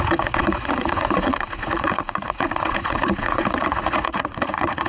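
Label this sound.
motorcycle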